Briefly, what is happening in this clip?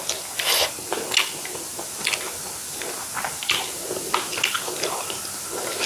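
Close-miked chewing of a mouthful of rice and eel curry.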